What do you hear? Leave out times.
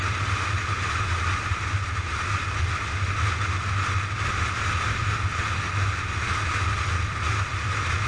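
A McLaren 570GT cruising at steady highway speed, picked up by a camera on the car's nose: a loud, even drone of driving noise with a deep low hum, with no revving or gear changes.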